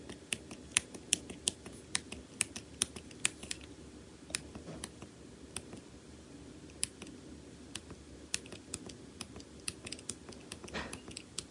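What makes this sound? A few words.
laptop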